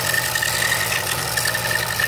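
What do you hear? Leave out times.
Scroll saw running, its fine blade cutting thin scrap wood: a steady buzz of motor and blade with a low hum.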